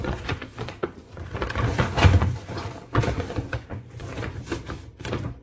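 Brown kraft-paper shopping bag rustling and crinkling in a series of irregular rustles as a hand reaches in and lifts out a glass syrup bottle, loudest around the middle.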